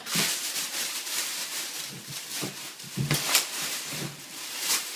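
Thin plastic shopping bags rustling and crinkling as a child's hands rummage through them, with a few sharper crackles.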